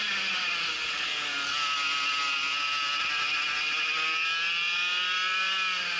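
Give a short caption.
Vortex MiniRok 60 cc two-stroke kart engine at racing revs, heard on board at close range.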